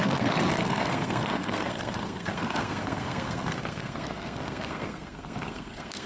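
Penny board's small plastic wheels rolling over rough asphalt: a steady rolling noise that fades as the board rolls away, then grows again near the end.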